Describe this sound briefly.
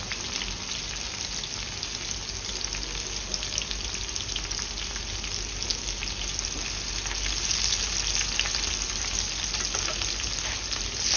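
Hot oil sizzling steadily in a frying pan of seaweed-wrapped vegetarian fish rolls and mushrooms.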